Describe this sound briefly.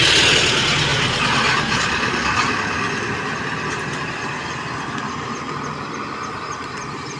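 Street traffic.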